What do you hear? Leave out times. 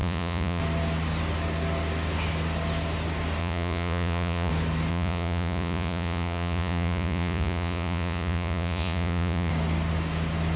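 Steady low machine hum, as of an electric motor or compressor running continuously, with a few faint small clicks over it.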